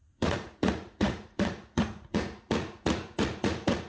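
A small hammer striking a nail into a wooden board, about eleven steady blows that come a little faster near the end, each with a short wooden knock.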